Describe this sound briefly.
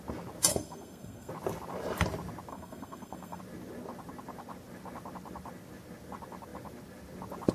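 Chrysler windshield wiper linkage arms and pivots handled on a workbench, metal on metal: a few sharp clicks.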